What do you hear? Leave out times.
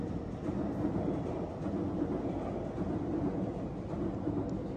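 Electric commuter train running past on the rails.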